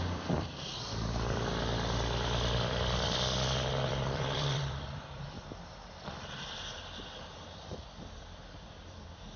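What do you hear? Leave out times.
Volvo FH truck with a loud open-pipe exhaust pulling away and driving past.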